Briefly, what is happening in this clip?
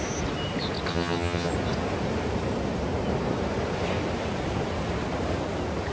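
Ocean surf breaking on a beach, heard from a distance as a steady wash of noise, with some wind on the microphone.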